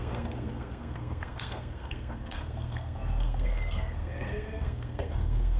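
Metal chopsticks clinking against a steel bowl and a wire grill, a few sharp clinks scattered through, over the sounds of chewing.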